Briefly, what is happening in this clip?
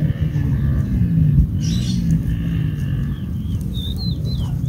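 Small birds chirping repeatedly in short, quick high notes over a steady low hum.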